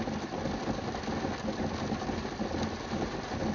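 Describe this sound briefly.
Heavy rain drumming steadily on a car's roof and windows, heard from inside the car as a dense, even patter.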